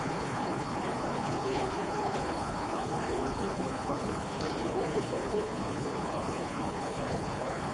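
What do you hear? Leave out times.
Distant Avro Lancaster's four Rolls-Royce Merlin V12 engines running at low power during the landing roll-out, a steady drone. A fast, even, high-pitched chirping runs through it.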